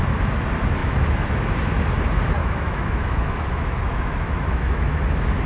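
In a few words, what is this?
subway train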